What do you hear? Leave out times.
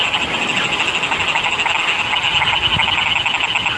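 A run of different animal calls. First a steady high-pitched whine over a low rumble.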